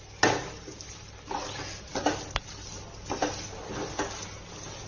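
Wooden spatula stirring a thick, crumbly vegetable, daliya and paneer mixture in a nonstick pan, with soft scrapes and knocks against the pan about once a second.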